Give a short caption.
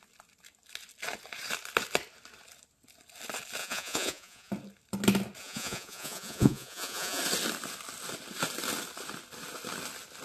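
Plastic shrink wrap being torn and crumpled off a stack of hardcover books: a long run of crinkling with louder rips.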